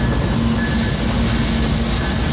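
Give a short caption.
CSX freight locomotives rumbling past at a grade crossing while the lead engine sounds its horn.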